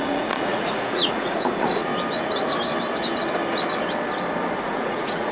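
Newly hatched domestic chicken chicks peeping: many short, high cheeps in quick succession over a steady hiss, with a few sharp clicks between about a half and one and a half seconds in.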